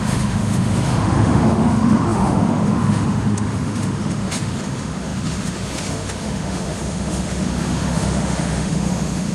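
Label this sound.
rumble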